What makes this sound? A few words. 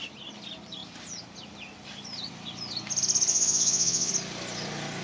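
tit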